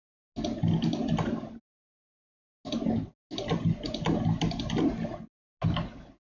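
Computer keyboard and mouse clicks in several short bursts, with dead silence between them.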